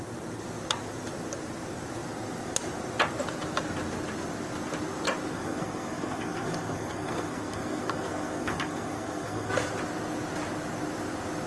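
A handful of sharp, irregular clicks and taps from hands working the plastic and metal parts of an Isuzu D-Max fuel pump and level sender assembly, over a steady low hum.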